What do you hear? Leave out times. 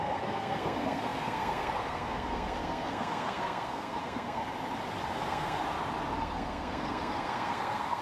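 Chiltern Railways Class 165 diesel multiple unit running past close by: a loud, steady rumble of diesel engines and wheels on the rails.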